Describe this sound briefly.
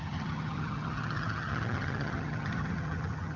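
Twin Rolls-Royce Merlin V12 engines of de Havilland Mosquito bombers flying in formation.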